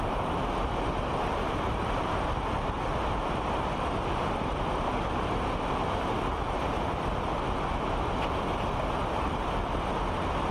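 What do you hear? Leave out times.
Weight-shift microlight trike in cruise flight: a steady, loud rush of wind over an outside-mounted camera microphone, mixed with the drone of the engine and pusher propeller.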